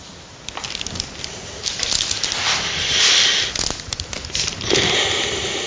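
Clicks and handling noise of a bottle of anti-silicone degreaser, then hissing as the liquid is put onto the oily metal lid of a filler can. There is a cluster of sharp clicks about three and a half seconds in, and a second hiss about a second later that fades away.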